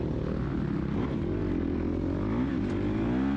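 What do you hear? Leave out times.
KTM 350 XC-F dirt bike's single-cylinder four-stroke engine running hard off-road, its pitch rising and falling with the throttle.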